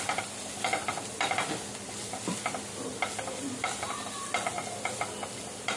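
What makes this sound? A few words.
spatula stirring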